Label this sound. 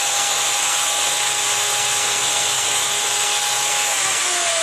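angle grinder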